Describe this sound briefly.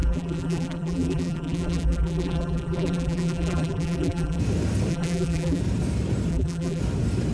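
Covered hopper cars of a BNSF grain train rolling past: a steady, loud rumble of steel wheels on the rails, with scattered clicks from the wheels.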